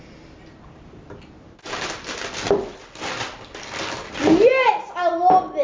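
Children's voices making wordless vocal sounds, beginning after a quiet couple of seconds, with breathy noise among them.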